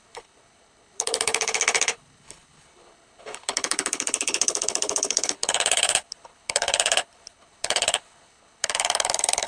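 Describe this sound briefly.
Steel bench chisel chopping a mortise into a wooden block held in a vise: short runs of quick, sharp taps with silent pauses between them.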